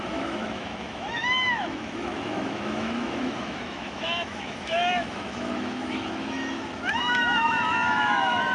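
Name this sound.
race car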